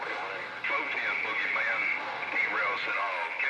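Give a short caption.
Galaxy CB radio receiving several stations at once through its speaker: garbled voices talking over one another, with steady whistles and wavering tones mixed in, so that no single voice comes through clearly.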